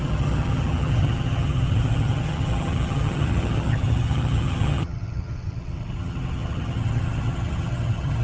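Short school bus's engine running with road noise inside the cab as it drives: a steady low drone that changes abruptly a little past halfway.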